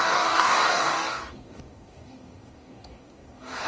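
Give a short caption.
Heat gun blowing hot air onto vinyl wrap film, a steady rushing hiss.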